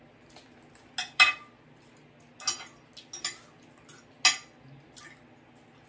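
Cutlery clinking against a plate or dish while eating: a handful of sharp, short clinks, the loudest about a second in and just past halfway.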